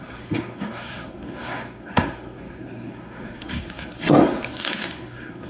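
Kitchen knife cutting into a whole onion on a plastic cutting board: a sharp click about two seconds in, then a hard knock of the blade on the board a little past four seconds in, followed by about a second of scraping and cutting sounds.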